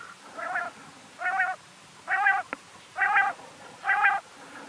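Quail calling: a run of short warbling calls, each about a third of a second long and a little under a second apart. A single sharp click comes about halfway through.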